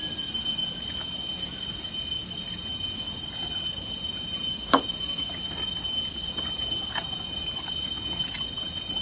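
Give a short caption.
Rainforest insect chorus, a steady high-pitched drone at several pitches, with scattered faint clicks and snaps.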